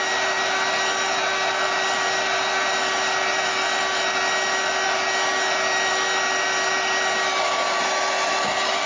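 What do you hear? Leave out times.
Handheld heat gun running steadily: a rushing blow of air with a steady whine from its fan motor, used to push and dry alcohol ink on a tumbler.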